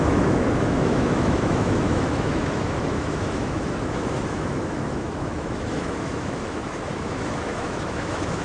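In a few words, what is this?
ocean waves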